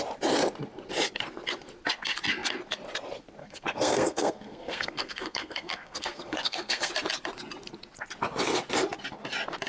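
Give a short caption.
Close-miked eating: stir-fried noodles being slurped and chewed with many small wet mouth clicks and smacks.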